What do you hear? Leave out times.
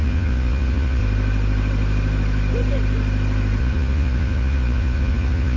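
Boat taxi's engine running steadily, heard from on board.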